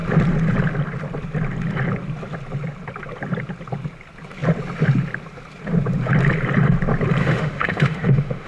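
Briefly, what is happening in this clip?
Kayak being paddled down a river: water splashing and lapping at the hull, with paddle strokes and small knocks, louder in uneven swells.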